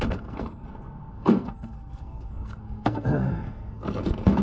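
Metal plumbing stop valves and their boxes knocking and clinking in a plastic parts bin as they are handled and sorted by hand. The knocks come irregularly: a sharp knock about one and a half seconds in, then a cluster of clatter near the end.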